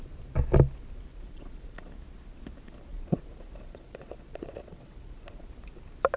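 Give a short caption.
Muffled underwater sound heard through a GoPro's sealed housing: a low steady rumble broken by scattered knocks and thumps.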